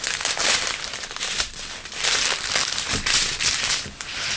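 Small plastic zip bags of resin diamond painting drills crinkling and rustling as they are handled and shuffled across a table, in irregular crackles.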